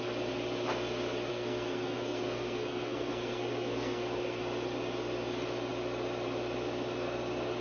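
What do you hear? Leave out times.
CoolSculpting machine running with a steady hum and whir.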